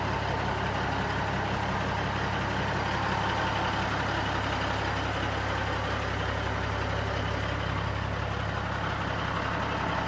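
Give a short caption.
Kenworth W900 truck tractor's diesel engine idling steadily, an even low drone.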